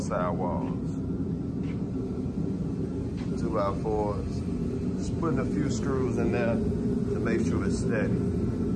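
A steady low mechanical hum runs throughout, with short bursts of an indistinct voice near the start, about three and a half seconds in, and through the second half.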